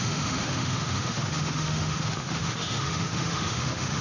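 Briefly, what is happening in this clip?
Heavy rain pouring down steadily on a wet city street, with car and motorcycle engines running and passing through the water on the road.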